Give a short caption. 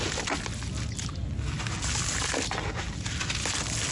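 Hands squeezing and crumbling a water-soaked sand chunk in a tub of muddy water: wet, gritty crumbling with water sloshing and trickling.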